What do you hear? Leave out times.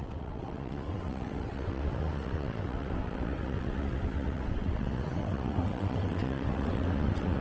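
Road traffic at a street intersection: cars driving past.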